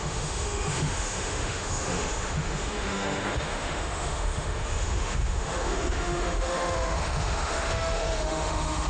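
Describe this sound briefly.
Art-Tech Shark 450 II radio-controlled electric helicopter in flight: its motor and rotor whine slides up and down in pitch as it manoeuvres and passes. Underneath is a steady low rumble.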